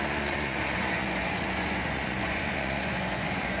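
Steady engine and road noise of a moving vehicle, an even rushing sound that does not change.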